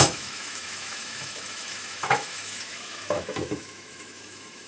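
Chopped onions and tomatoes sizzling in a frying pan, with a spatula scraping across the pan at the very start. A light knock about two seconds in and a few clatters around three and a half seconds in as a lid is set on the pan, after which the sizzle is a little quieter.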